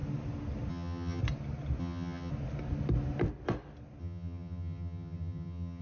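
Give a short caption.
Sharp knocks and taps on hard objects, some single and some in quick pairs or small clusters.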